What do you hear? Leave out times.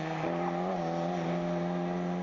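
Rally car engine running hard at high revs, heard from inside the car.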